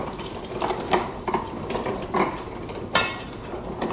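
Old platen letterpress running, its moving parts clacking and clicking about every half second, the loudest clack a little after three seconds in.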